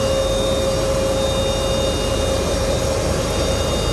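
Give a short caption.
Olive oil mill processing machinery running continuously, a steady loud drone with a constant whine on top.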